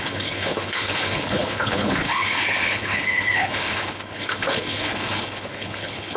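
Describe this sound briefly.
Gloved hands tossing and squeezing shredded boiled chicken in a stainless steel pot: thin plastic gloves crinkling and meat squelching, with scattered sharp clicks against the pot.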